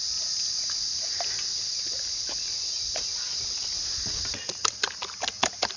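Hands squelching and slapping as they knead thick masala paste into whole country chickens, several wet smacks a second, starting about four and a half seconds in. Before that, a steady high insect drone with a few faint clicks.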